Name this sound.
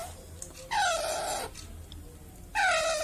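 parakeet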